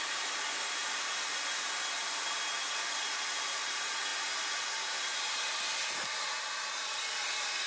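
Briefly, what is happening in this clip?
Liquid oxygen rushing through a frost-covered transfer hose and valves, a loud, steady hiss of very cold oxygen gas and liquid. It comes on suddenly as a valve opens and holds unbroken.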